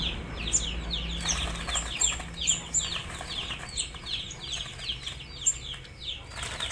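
A net bag of trapped bulbuls calling in a rapid, continuous run of short, falling chirps, several a second: distress calls of the captured birds being handled. Fluttering wings and the rustle of the mesh net come in among the calls.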